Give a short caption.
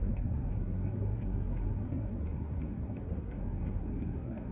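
Car driving, heard from inside as a steady low rumble of engine and road.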